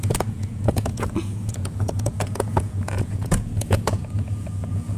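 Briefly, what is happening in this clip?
Handling noise from a camera being set up and positioned: a run of sharp, irregular clicks and taps.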